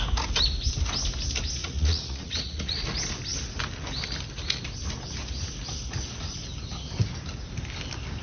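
Bird calling: a run of short, high chirps, about two a second, that fades out after four or five seconds. A single brief knock sounds near the end.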